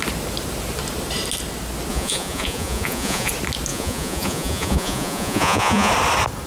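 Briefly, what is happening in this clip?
Baby macaque biting and chewing on a plastic feeding spoon of porridge, with scattered small clicks.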